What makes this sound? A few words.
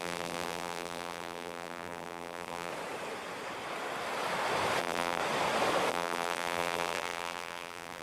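ocean waves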